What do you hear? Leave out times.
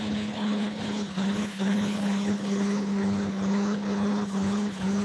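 Competition pulling tractor's engine at full throttle hauling the sled.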